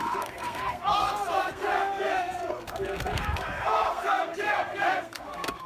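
A team of football players shouting and cheering together in celebration of a championship win, many young men's voices overlapping.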